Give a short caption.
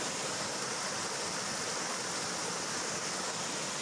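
Low rocky waterfall and its rapids: white water rushing steadily over rocks, a loud, even wash of sound.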